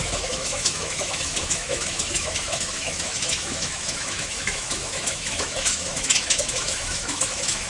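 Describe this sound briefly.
Steady light rain, with scattered drips ticking irregularly on hard surfaces.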